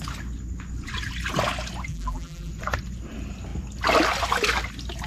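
Shallow seawater sloshing and trickling around a wading person's feet, with a louder splash about four seconds in.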